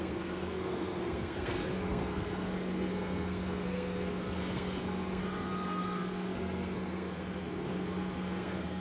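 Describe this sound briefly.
Case SV340 skid steer's diesel engine running steadily under load while it works a grapple through manure.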